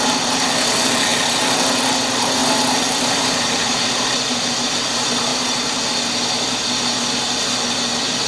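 Drill press running steadily, its spinning cutter milling a slow pass across a maple-and-ebony banjo bridge blank clamped in a jig, with a steady motor hum under the cutting noise.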